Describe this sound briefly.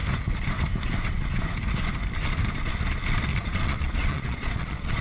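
Wind rushing over a GoPro chest camera's microphone on a galloping rider, a steady low rumble, with the Thoroughbred's hoofbeats on the dirt track underneath.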